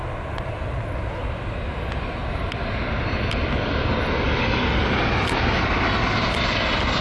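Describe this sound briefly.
Boeing 737-300's CFM56 turbofan engines on landing approach as the jet flies past.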